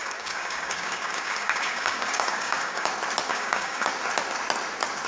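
Audience applauding. From about one and a half seconds in, one person's claps close to the microphone stand out, at about three a second.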